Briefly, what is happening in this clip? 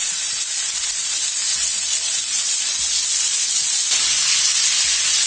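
Marinated boneless chicken pieces sizzling in hot oil on an iron tawa. After a faint crackle.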